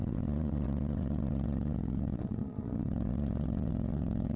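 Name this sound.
motorcycle engine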